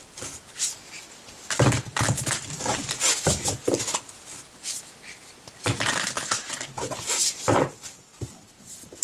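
A deck of oracle cards being shuffled and handled by hand: irregular papery rustles and taps in short bursts with brief pauses between them, as a day card is drawn.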